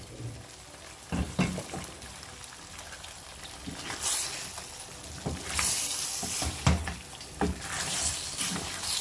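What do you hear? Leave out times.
Ghee-rich masala sizzling in a steel pan as boiled mutton pieces are stirred into it with a wooden spatula.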